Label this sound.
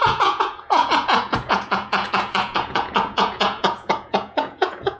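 laughter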